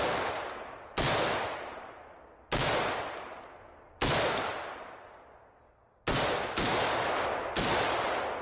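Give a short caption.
An FN SCAR 17S 7.62 NATO semi-automatic rifle with a muzzle brake firing single shots, each loud crack trailing off in a long echo.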